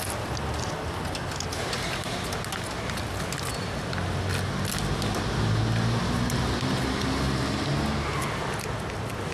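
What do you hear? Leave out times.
Street background with scattered small clicks and rustles.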